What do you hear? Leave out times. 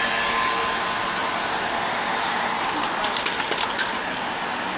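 City street traffic: vehicles passing steadily on a busy ring road.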